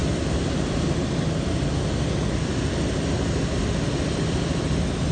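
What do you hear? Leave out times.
Helicopter in flight, heard from on board: a steady, loud drone of rotor and engine that holds unchanged throughout.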